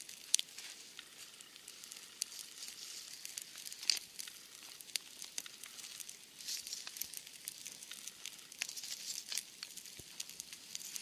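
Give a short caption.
Small campfire of dry twig kindling and a grass-and-birch-bark tinder bundle crackling.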